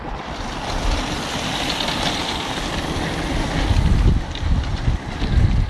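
A group of road-racing bicycles riding past over brick paving: a steady rush of tyres and bikes on the bricks that grows louder as the riders pass, with wind buffeting the microphone.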